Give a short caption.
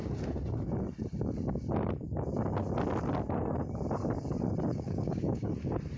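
Wind buffeting a phone's microphone.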